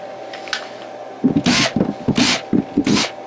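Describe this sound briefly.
Cordless drill-driver run in short bursts on a screw holding the CNC-cut parts down.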